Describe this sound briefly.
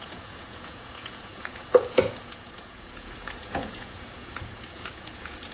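Egg-roll-wrapped shrimp tempura deep-frying in a pot of oil: a steady sizzle with constant fine crackling. A few sharper clicks come as metal tongs turn the rolls in the pot.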